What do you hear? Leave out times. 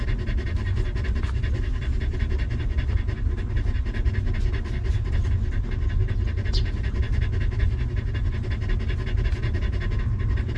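A nursing mother dog panting steadily, over a steady low rumble.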